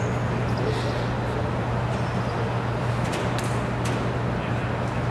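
Steady outdoor background noise with a low, even hum, a few faint clicks and a brief high chirp near the start.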